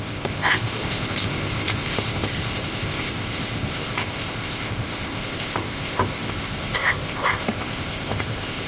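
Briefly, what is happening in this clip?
Fried rice sizzling steadily on a round griddle pan over a portable gas stove.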